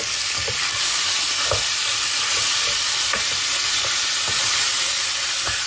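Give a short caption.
Minced beef sizzling as it fries in hot oil in a nonstick saucepan. A plastic spoon stirs and breaks up the meat, knocking against the pan a few times.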